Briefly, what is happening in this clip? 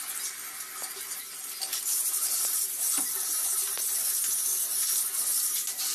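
Handheld shower head spraying water over plastic air-purifier fan parts: a steady hiss of spray splashing on the blades, grille and tile floor, with small knocks as the parts are handled.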